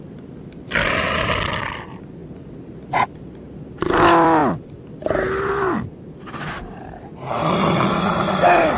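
A big cat snarling and growling in four harsh bursts of about a second each, the pitch dropping within each burst, with a single sharp click a little after the midpoint.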